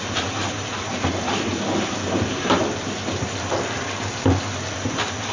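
Chicken and carrot curry sizzling in a karahi on the stove, a steady frying hiss with scattered small crackles and two sharper clicks, about two and a half and four and a half seconds in.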